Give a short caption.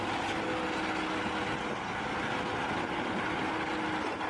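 Heavy eight-wheel dump truck's diesel engine running as the truck drives slowly over dirt: a steady, noisy drone with a couple of held engine tones.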